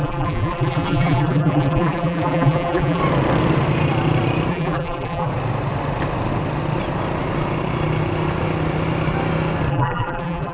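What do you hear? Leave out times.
Honda motorcycle engine running steadily while riding in city traffic, under road and wind noise.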